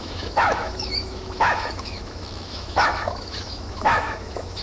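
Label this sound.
dog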